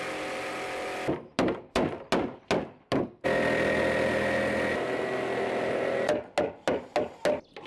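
Electric jigsaw cutting through a wooden board. The motor runs steadily, then twice breaks into a rapid string of short bursts that stop and start abruptly.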